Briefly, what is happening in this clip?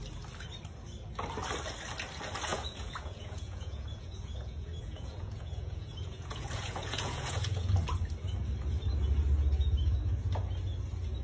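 An owl bathing in a metal basin of water, splashing in several irregular bouts as it dips and beats its wet wings in the water.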